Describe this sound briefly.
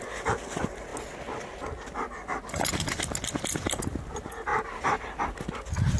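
Dog panting rapidly and heavily.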